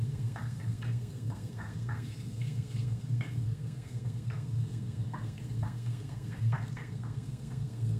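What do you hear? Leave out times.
Wooden spoon stirring a thick tomato mixture in a pot on the stove, with scattered short scrapes and sizzling crackles, over a steady low hum.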